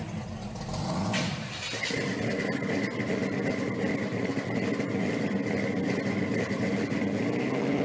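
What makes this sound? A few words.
car engine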